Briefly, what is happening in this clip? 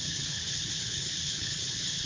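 Steady drone of insects chirring in several high, unbroken bands, over a low background rumble.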